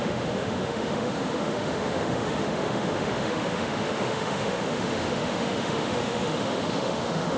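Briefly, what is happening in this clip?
Ocean surf breaking against the shore, a steady rushing wash mixed with wind.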